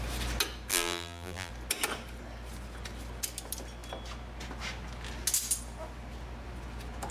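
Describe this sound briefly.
Irregular metallic clinks and clanks of hand tools and steel brake springs as the primary and secondary shoe return springs are worked off the anchor pin of a 1990 Fox-body Mustang rear drum brake. A few short ringing metal notes stand out, over a steady low hum.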